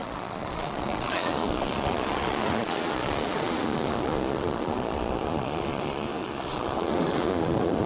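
Surf breaking and washing up a shingle beach, with wind buffeting the microphone; the wash swells louder near the end.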